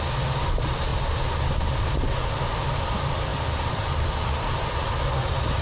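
Insects singing, one steady high-pitched trill, faint over a low rumble, with two soft clicks about one and two seconds in.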